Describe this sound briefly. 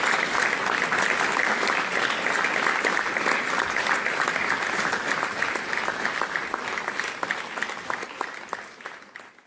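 Audience applauding.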